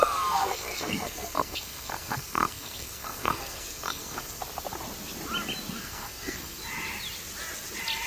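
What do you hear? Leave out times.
A mix of wild animal and bird calls.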